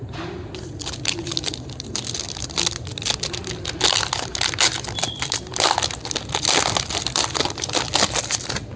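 Foil trading-card pack wrapper crinkling and tearing as it is opened by hand, starting about a second in, loudest in the middle, and stopping shortly before the end.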